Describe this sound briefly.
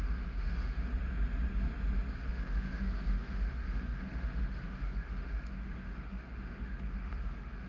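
Triumph Tiger 955i's three-cylinder engine running steadily under way on a gravel road, mixed with wind and road rumble.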